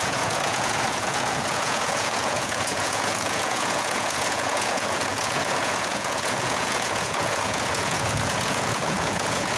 Soundscapes > Nature
I Recorded this audio when there was a heavy rain, under h plastic cover ( carfull, loud sound at the end !!)